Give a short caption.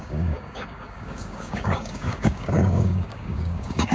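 Husky and wolf-dog pups play-wrestling: panting and play-growling in irregular bursts.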